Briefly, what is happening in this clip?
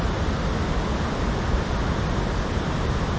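Waterfall in heavy monsoon flow: a loud, steady rush of falling water.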